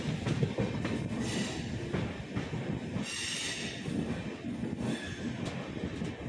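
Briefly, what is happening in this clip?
Express passenger train running along the track: a continuous rumble of wheels on rails with clatter and clicks over the rail joints, and a high-pitched wheel squeal that comes and goes several times.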